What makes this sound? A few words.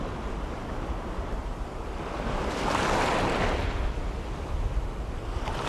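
ocean waves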